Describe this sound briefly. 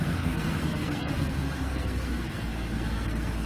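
New Holland TC5070 combine harvester running steadily while its unloading auger empties sunflower seed into a trailer.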